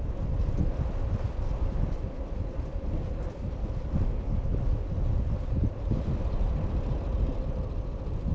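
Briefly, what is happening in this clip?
Strong wind buffeting the microphone of a cyclist riding into a headwind, a constant low rumble with a faint steady hum underneath.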